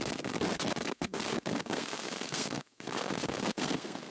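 Loud, rough crackling noise on the camera's microphone, full of sharp clicks, cutting out for an instant about two and a half seconds in and settling to a quieter steady hiss near the end.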